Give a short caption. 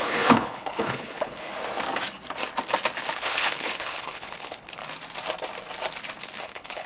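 Cardboard box being opened and unpacked by hand: flaps and card scraping and tapping, with paper and plastic wrapping crinkling and several sharp knocks.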